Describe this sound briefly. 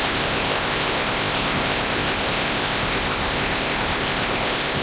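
Plasma torch on a PlasmaCam CNC table cutting through steel plate, beginning with an inside bore: a loud, steady hiss of the plasma arc and gas jet.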